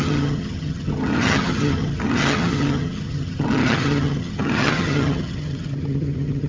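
CF Moto 450MT's 449 cc parallel-twin engine through a ProSpeed Shark Black full-system exhaust, revved in about five quick throttle blips that each rise and fall in pitch, then settling to a steady idle for the last couple of seconds.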